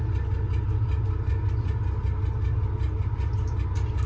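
Boat engine running steadily at idle, a continuous low rumble, with water sloshing in the lobster holding tank as a hand stirs it.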